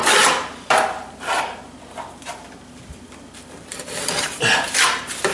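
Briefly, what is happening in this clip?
Putty knife scraping drywall joint compound onto a wall in a series of short strokes.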